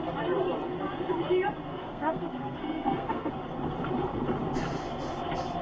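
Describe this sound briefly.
Bus cabin sound played back from a low-quality video: steady engine and road rumble with rattling, and people talking over it. It sounds thin.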